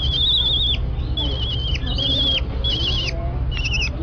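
Small owl giving a run of high, quavering chirps, about six in a row, each roughly half a second long, while its head is being stroked.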